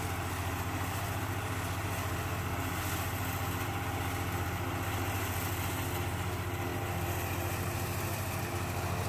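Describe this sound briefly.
Old John Deere tractor engines running steadily under load while a Papec one-row forage chopper cuts standing corn and blows chopped silage into a wagon alongside.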